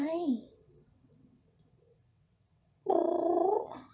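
A woman's cooing voice: a short sound at the start and a long, steady, drawn-out one about three seconds in, with faint cat purring in the quiet stretch between.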